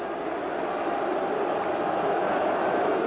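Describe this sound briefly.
Football stadium crowd: a steady mass of voices, the away fans chanting and singing, certainly making themselves heard in the ground after their side's equaliser.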